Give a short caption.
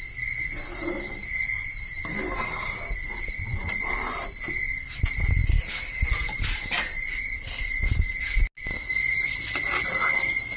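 Crickets chirping steadily, with faint scraping as a spoon stirs thick sauce in a frying pan.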